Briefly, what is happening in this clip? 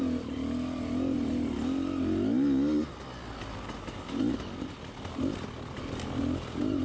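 Enduro motorcycle engine revving in quick throttle blips, its pitch swinging up and down.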